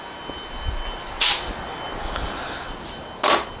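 Compression tester gauge being vented: one short, sharp hiss of air about one and a half seconds in, among faint handling and footstep knocks.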